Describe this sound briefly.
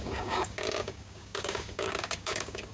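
Plastic parts of a clock kit clicking and rattling as they are handled and fitted together: coloured gears being set into a clear plastic case.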